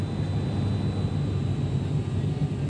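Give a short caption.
Cabin drone of an ATR 42-500's Pratt & Whitney PW127 turboprops and six-blade propellers during the descent: a steady, deep propeller hum over a constant rush of air.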